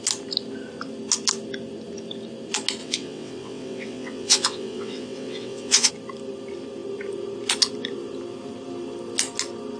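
Close-up ASMR mouth sounds: wet lip smacks and clicks made right at the microphone, mimicking a vampire biting and drinking, often in quick pairs every second or two. A faint steady hum runs underneath.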